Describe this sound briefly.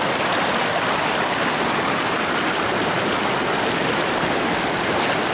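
Steady rushing of a shallow river over rock shoals, with whitewater pouring past an old concrete dam: an even, unbroken roar of moving water.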